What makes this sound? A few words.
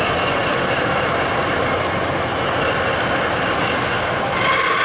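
engine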